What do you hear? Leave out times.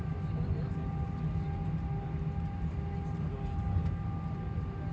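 Cabin noise of an Airbus A321 rolling slowly off the runway after landing: a steady low rumble from the wheels and engines, with a few faint, steady whining tones fading in and out.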